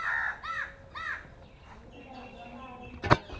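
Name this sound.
bird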